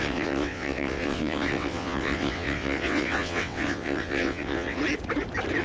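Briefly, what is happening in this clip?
A large flock of ducks quacking continuously, many birds calling over one another at a steady level.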